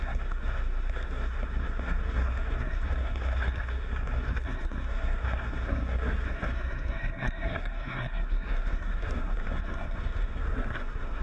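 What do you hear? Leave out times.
Rental go-kart engine running at speed around the track, a steady drone with a heavy low rumble, picked up by a camera mounted on the kart's front fairing.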